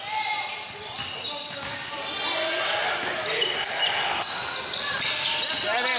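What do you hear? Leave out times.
Basketball game in a large gym: a ball dribbling on a hardwood court among the indistinct voices of players and spectators, all echoing in the hall.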